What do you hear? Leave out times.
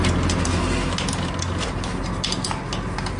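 Metal parts and tools clicking and clinking as the exhaust gasket and pipe are fitted to a motorcycle engine's exhaust port.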